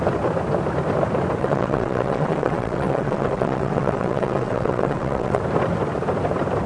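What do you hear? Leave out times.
Heavy rain heard from inside a building: a steady, muffled rush with the high hiss dulled.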